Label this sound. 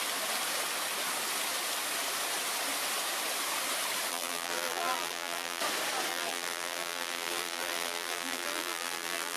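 fountain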